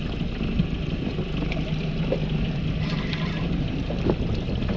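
Wind on the microphone and water lapping around a small fishing boat, a steady noisy background with a faint low hum and a few light clicks.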